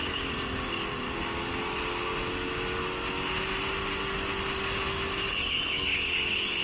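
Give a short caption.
Racing go-kart's motor running hard through a lap of corners, its pitch rising and falling as the driver lifts and gets back on the power.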